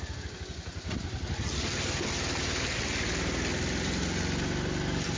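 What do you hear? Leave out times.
A vehicle engine running as it travels.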